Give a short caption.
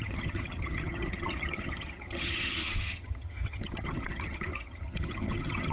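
Scuba diver breathing through a regulator underwater.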